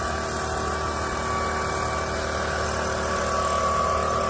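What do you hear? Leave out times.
Maruyama backpack power fertilizer spreader (engine-driven blower) running steadily with a fan whine while blowing granular fertilizer over the paddy.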